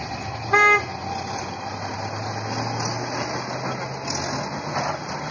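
A car horn gives one short honk about half a second in, over the steady low hum of a vehicle engine running.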